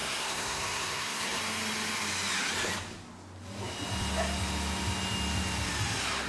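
Cordless drill boring holes into a plastic pipe: a steady motor whine in two runs, with a short break about halfway.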